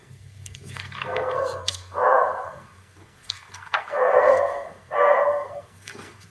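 A dog barking, four calls in two pairs, the loudest sound here, over the flick and rustle of paper notebook pages being turned by hand.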